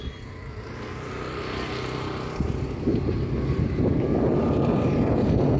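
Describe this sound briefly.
Car driving up a winding hill road, heard from the cabin: a steady low engine hum that grows louder.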